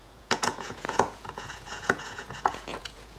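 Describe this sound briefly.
A hand screwdriver turning small machine screws through an MDF template into the threaded shafts of a router lift, with short metal clicks and scraping as the screws are started.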